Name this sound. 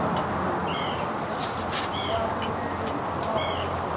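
bird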